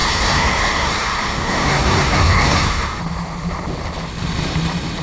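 Wind rushing over the microphone of a vehicle moving along a paved road, over a steady low rumble. The rush grows louder and then falls away about two and a half seconds in.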